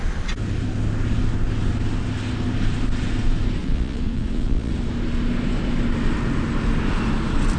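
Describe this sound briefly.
Scania tipper truck and a Fendt tractor with a loaded forage wagon driving across a harvested maize field, their diesel engines running under a heavy low rumble.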